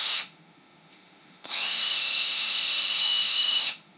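Cordless drill-driver backing out the long screws that hold an LED lens assembly: one run stops about half a second in, then a second steady run of about two seconds follows. The motor whine winds up at its start and dips as it stops.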